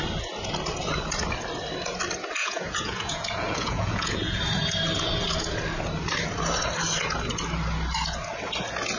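Close-miked eating sounds of people eating rice and curry with their hands: wet chewing and lip smacks, with many small clicks throughout, over a low steady hum.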